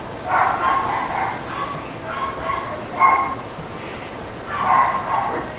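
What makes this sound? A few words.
dog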